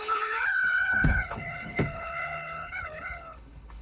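A child's high voice holding long, steady sung notes, the pitch bending near the end. A sharp click about a second in, from the camper van's door latch as the door is opened, and a lighter click a second later.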